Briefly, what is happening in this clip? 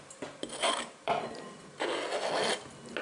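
Kitchen knife blade scraping chopped marjoram and apricot strips off a plastic cutting board into a glass bowl, in repeated short scraping strokes.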